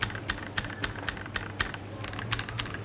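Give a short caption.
Rapid typing on a custom mechanical keyboard, fast continuous key clacks with a few short pauses, as a sound comparison of three different keycap sets.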